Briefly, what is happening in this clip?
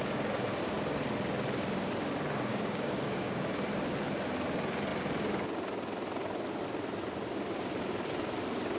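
Helicopter turbine whine and rotor noise as a medium twin-turbine helicopter hovers and sets down on a ship's helicopter deck.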